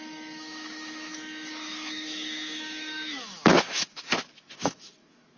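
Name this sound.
vacuum cleaner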